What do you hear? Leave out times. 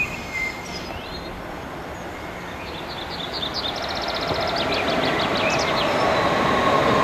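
Hamburg U-Bahn metro trains on an elevated line.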